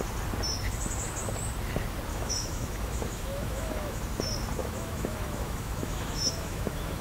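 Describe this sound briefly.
A pigeon cooing.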